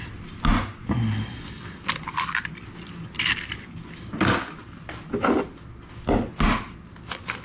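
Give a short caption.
Eggs being cracked for cake batter.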